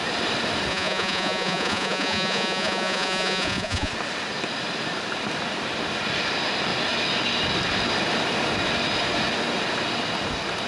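Steady distant rumble with a faint hum, swelling a little through the middle and fading away at the end, with a few low bumps.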